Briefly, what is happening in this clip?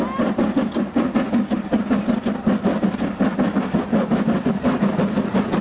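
BR Standard Class 4 2-6-4 tank engine 80079 working hard, its exhaust beats coming fast and even and growing steadily louder as the locomotive approaches and passes.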